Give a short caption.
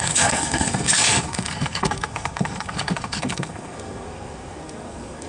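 Wood fire crackling and snapping in a perforated metal fire bowl.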